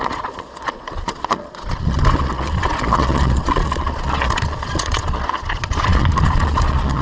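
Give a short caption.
E-mountain bike ridden over a rocky, gravelly trail: tyres crunching and the bike rattling and clicking over stones.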